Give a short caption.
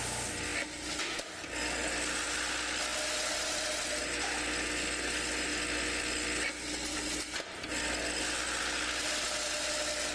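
Vibratory feeder bowl and vibrating tray running with a steady electric hum, with heaps of small metal parts rattling and clattering as they are shaken along toward the weigher.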